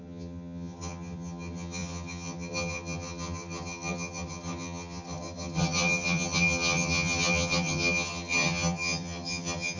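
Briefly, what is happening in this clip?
A hacksaw blade cutting through a small piece of wood held in a vise.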